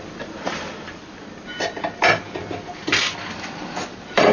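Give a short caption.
Scattered metallic clicks, clinks and knocks of small hardware (screws and nuts) handled against a metal carriage plate and aluminium-extrusion frame while parts are fitted by hand.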